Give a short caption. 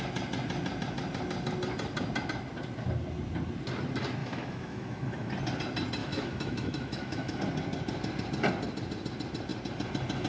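Diesel engine of a Cat 320D tracked excavator running steadily with a rapid pulsing beat while it works.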